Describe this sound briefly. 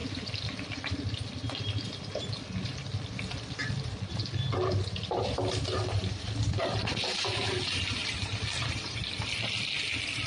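Sliced onions and green chillies hitting hot oil in a non-stick kadai.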